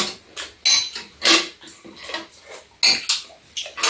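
Metal spoons and chopsticks clinking and scraping against ceramic soup bowls during a meal, about five sharp clinks a second or so apart.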